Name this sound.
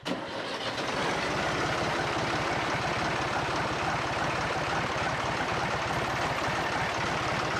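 tractor engine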